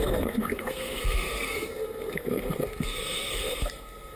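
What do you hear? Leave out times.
Underwater gurgling and bubbling heard through a diving camera's housing, with scuba exhaust bubbles and water movement.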